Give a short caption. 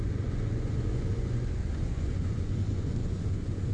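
Harley-Davidson Low Rider's Milwaukee-Eight V-twin engine running under way, with wind and road noise on the microphone.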